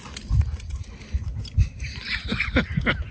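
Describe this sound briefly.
A chocolate Labrador moving about.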